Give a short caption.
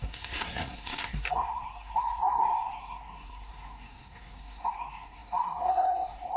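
Night forest ambience.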